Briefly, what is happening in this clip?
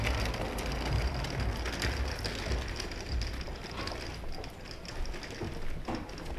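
Small plastic wheels of a shopping trolley rattling over cobblestones.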